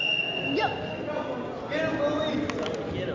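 Referee's whistle: one steady, high blast lasting about two seconds, starting the wrestling bout, over spectators talking and shouting in a gym.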